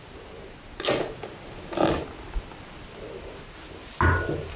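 Milk poured from a small bowl into egg-and-oil cake batter, two soft splashes about one and two seconds in. A little after four seconds the bowl is set down on the counter with a short knock that rings briefly.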